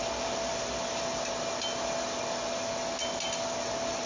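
A few light metal clinks as long tongs touch a heated steel locking collar being shrunk onto a tractor half shaft over its bearing, with a steady faint tone underneath throughout.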